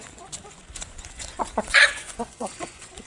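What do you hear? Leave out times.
Asil chickens clucking softly while one pecks seed from a bare palm, making a scatter of quick beak taps.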